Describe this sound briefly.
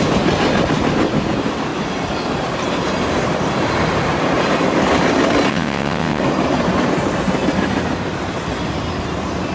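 Freight train tank cars rolling past, steel wheels clicking and rumbling on the rails in a steady rhythm. The noise swells and eases several times as the cars go by.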